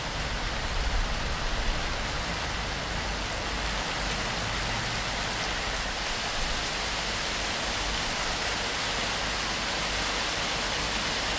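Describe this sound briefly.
Heavy torrential rain on a palm-thatch roof, water pouring off the fronds.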